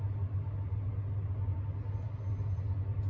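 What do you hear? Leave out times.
OTIS traction passenger lift travelling down two floors: a steady low hum with a faint steady whine while the car moves.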